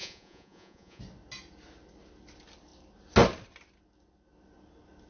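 A few knocks and one loud bang about three seconds in, from working at a refrigerated biscuit can that won't pop open.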